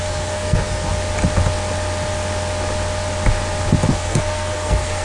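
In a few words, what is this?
electrical hum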